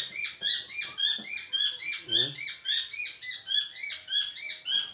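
Pet parrot screeching in a fast run of short, shrill calls, about four a second, each rising and falling in pitch.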